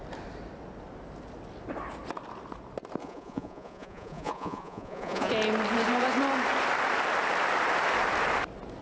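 A few sharp racket strikes on a tennis ball during a point, then crowd applause that breaks out about four and a half seconds in, with a voice calling over its start, and cuts off suddenly about three seconds later.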